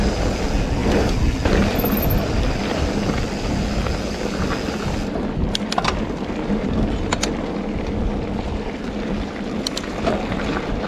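Wind rushing over an action-camera microphone, with mountain-bike tyres rolling over a pebbly trail while riding. A few sharp clicks and rattles from the bike come from about five seconds in.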